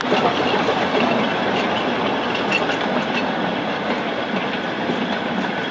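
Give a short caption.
Narrow-gauge steam locomotive passing with its train.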